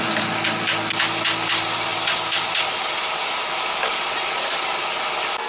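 Table saw in a woodshop with a steady hiss and a low hum that fades out, and a quick run of light ticks, about four a second, from about one to three seconds in, as a wide plank is handled on the saw table.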